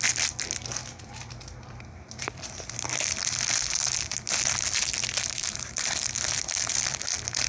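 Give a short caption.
Clear plastic wrapper crinkling and crackling as it is worked off a small squishy toy by hand.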